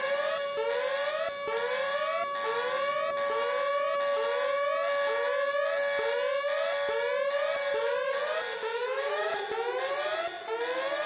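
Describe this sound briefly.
Emergency-alert alarm sounding a nuclear attack warning.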